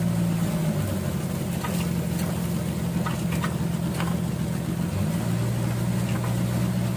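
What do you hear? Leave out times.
Boat engine running under way over the rush of water, a steady low hum.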